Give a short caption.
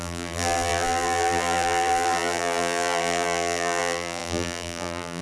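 Excavator's hydraulic circular saw attachment cutting a concrete slab.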